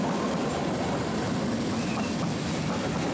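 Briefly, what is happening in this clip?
NS Sprinter electric multiple unit running over the station trackwork.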